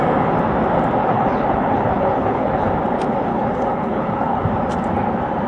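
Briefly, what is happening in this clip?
Train hauled by LMS Black Five steam locomotives 44871 and 45407 moving away: a steady rumble that slowly fades, with a few sharp clicks.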